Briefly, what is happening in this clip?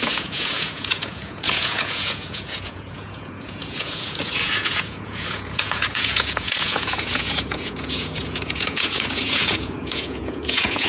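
A sheet of paper being folded and creased by hand: rustling, with many short sharp crackles as folds are pressed flat.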